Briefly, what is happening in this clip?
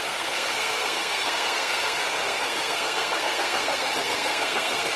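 A long rake of open coal wagons rolling past on jointed track: a steady rumble of wheels on rails with clickety-clack, and faint high ringing tones from the wheels.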